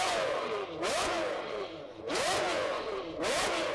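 Ferrari F12's 6.3-litre V12 through a Kline Innovation exhaust, revved hard while driving. Four quick climbs in pitch, each falling away more slowly, about once a second.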